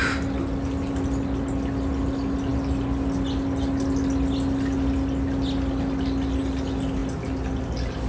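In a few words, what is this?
crow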